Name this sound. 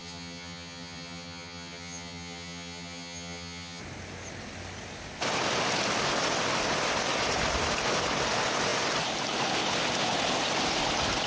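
river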